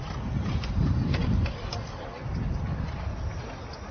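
Hoofbeats of a show-jumping horse cantering on grass, muffled and low, over a rumbling background that swells twice.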